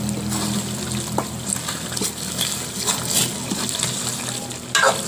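Long metal ladle stirring thick chicken karahi gravy in an aluminium pot: soft wet stirring with small scrapes and clinks, and a sharp metal knock near the end.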